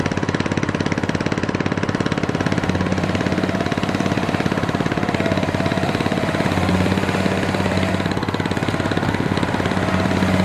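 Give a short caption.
Heavy farm diesel engine running steadily with a rattling knock.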